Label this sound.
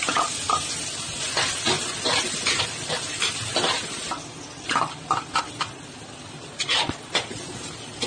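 frying onions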